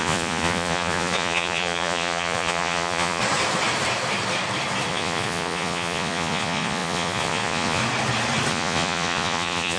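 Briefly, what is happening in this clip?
O-scale three-rail toy trains running: a steady rumble of wheels rattling over the track and motors running, swelling louder several times as cars pass close by.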